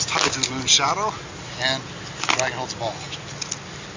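A faint voice speaking in short snatches, with a few sharp clicks, the loudest about half a second in.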